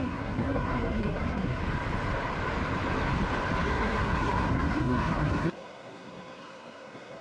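Tanker ship passing close alongside: a steady machinery drone with a low rumble and a few held hum tones, mixed with wind on the microphone, growing slightly louder. Near the end it cuts off suddenly to a much fainter version of the same hum.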